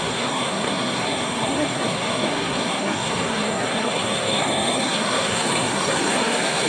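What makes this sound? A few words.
boring machine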